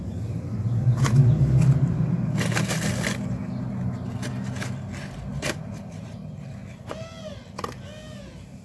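Wire grabber tongs clicking and a small paper toy bin being lifted and tipped into a paper container, with a short rustle as it empties, over a low vehicle rumble that fades away. Near the end come three short rising-and-falling calls.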